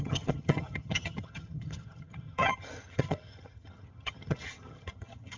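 A basketball being dribbled and bounced on an outdoor concrete court during one-on-one play, with sneakers shuffling on the concrete: a run of quick knocks, a short squeak about two and a half seconds in, then two louder single knocks a little over a second apart.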